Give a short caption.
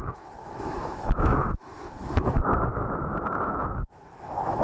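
Wind buffeting an action camera's microphone as a kiteboard rides across choppy water, with the rush of water under the board. The noise surges loudly a few times and cuts out briefly several times.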